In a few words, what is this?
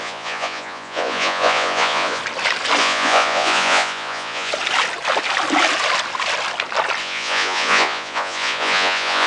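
water splashing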